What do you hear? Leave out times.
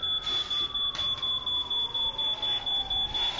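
Smoke alarm beeping rapidly on one high pitch, set off by smoke from a pot on the stove.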